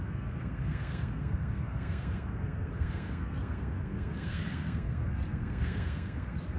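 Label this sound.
turf rake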